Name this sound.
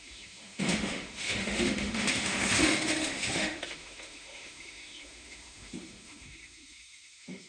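liquid pouring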